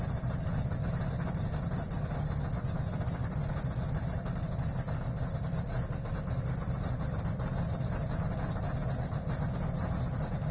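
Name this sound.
dragster engine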